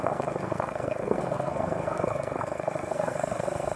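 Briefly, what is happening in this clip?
Scuba regulator breathing underwater, heard over a steady hum.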